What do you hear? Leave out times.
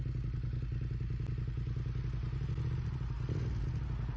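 BMW F900R's parallel-twin engine running under way.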